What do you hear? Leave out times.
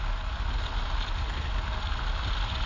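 Adventure motorcycle cruising at road speed: a steady rush of riding wind on the microphone over the engine's low drone.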